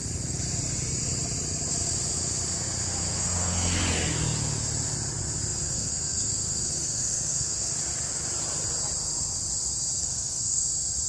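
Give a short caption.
Cicadas singing in a continuous high-pitched buzz.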